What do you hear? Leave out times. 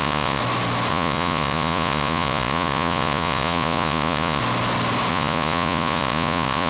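Light airplane's engine running with a steady, loud drone, heard from inside the cockpit.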